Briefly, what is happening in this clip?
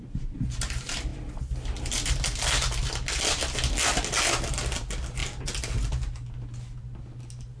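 Foil wrapper of a Panini Legacy football card pack being torn open and crinkled by hand.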